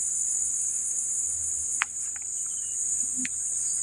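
Steady high-pitched chorus of insects trilling, with two brief faint clicks about two seconds and three and a half seconds in.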